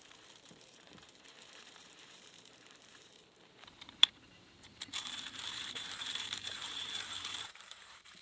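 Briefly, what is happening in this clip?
Coffee beans being ground in a hand-cranked burr grinder.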